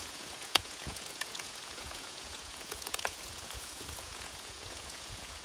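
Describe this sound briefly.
Light rain pattering steadily, with scattered sharp taps.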